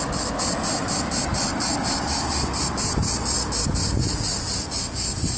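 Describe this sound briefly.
Cicadas buzzing in a steady high-pitched pulsing rhythm over a faint low traffic rumble.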